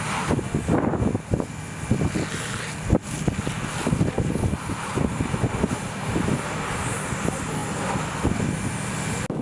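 Steady hiss of a fire hose jet spraying water, with wind buffeting the microphone and a steady engine hum underneath; the hiss drops away abruptly near the end.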